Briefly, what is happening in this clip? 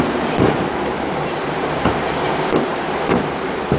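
Aerial firework shells bursting: about six sharp bangs at irregular intervals, over a steady rushing background.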